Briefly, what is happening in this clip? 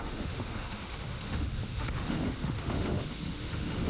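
Strong wind buffeting the microphone.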